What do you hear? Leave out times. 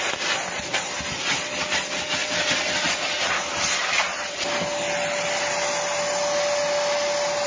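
Vacuum cleaner running with a steady whine and rush of air, its nozzle sucking sand and grit off a bare steel car floor, with a few sharp knocks.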